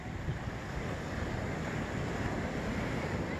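Ocean surf breaking and washing up the beach, a steady rush of water, with wind buffeting the microphone.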